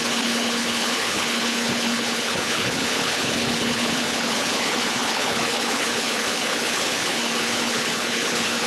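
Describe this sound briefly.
Touchless automatic car wash machine running.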